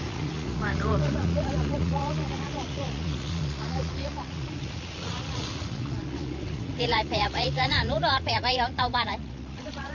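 Jet boat engine running with a steady low drone that eases off about four and a half seconds in. Near the end, loud high-pitched voices rise over it.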